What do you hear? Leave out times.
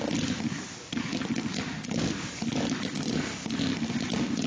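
Several Lesli consumer New Year's fireworks batteries (Category F2) firing together: a dense, continuous barrage of launch pops and crackling.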